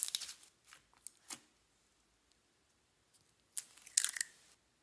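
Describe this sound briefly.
Hands squeezing, pulling and stretching slime studded with foam beads, giving irregular crackles, pops and squelches.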